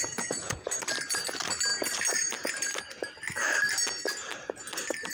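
Metal dog chain clinking and rattling in quick, irregular clicks as the chained dog gets up and moves, with a short animal call about three and a half seconds in.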